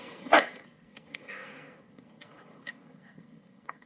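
A short, sharp sniff about half a second in, followed by a softer breath. After that come a few light clicks as test leads are handled against a plastic battery case lid.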